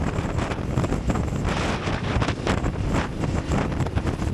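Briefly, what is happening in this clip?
Steady wind rushing over the microphone of a BMW F 850 GS motorcycle under way, with its parallel-twin engine and road noise running underneath, mostly low in pitch.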